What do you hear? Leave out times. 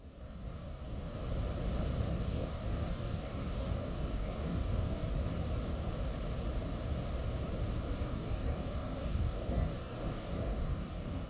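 Rushing water.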